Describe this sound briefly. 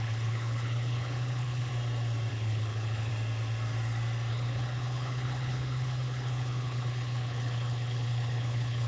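Ford 1.6 L EcoBoost turbocharged four-cylinder engine running at about 3000 rpm.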